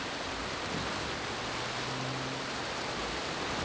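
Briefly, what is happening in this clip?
Steady rushing of a rocky mountain creek.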